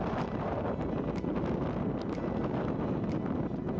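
Wind buffeting the microphone in a steady, loud rumble, with faint light clicks recurring about once a second.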